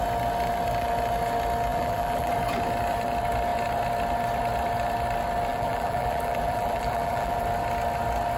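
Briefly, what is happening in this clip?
Small electric buzzer sounding a steady tone inside a glass bell jar as the air is pumped out, heard over the low, even running of an electric vacuum pump. The thinning air in the jar carries the buzz less well.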